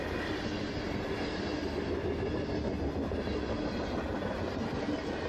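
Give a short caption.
Freight train cars rolling past close by: a steady rumble of steel wheels on rail, with the clickety-clack of wheels over the rail joints.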